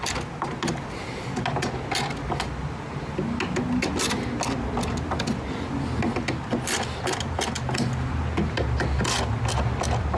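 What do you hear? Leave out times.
Hand screwdriver driving screws into the plywood slats of a wooden record crate, in runs of quick, evenly spaced clicks with some rubbing of metal on wood.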